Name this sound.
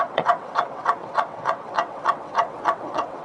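clock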